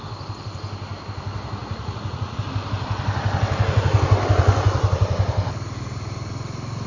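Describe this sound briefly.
A motor vehicle passing.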